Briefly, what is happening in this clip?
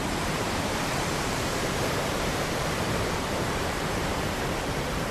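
Sea surf washing on a shore with a moderate wind: a steady, even rush of noise that swells and eases only slightly.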